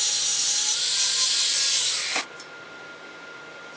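Angle grinder with a thin cut-off disc grinding through a metal tube, a steady harsh hiss with a faint whine in it. It cuts off suddenly about two and a half seconds in, leaving only a faint steady hum.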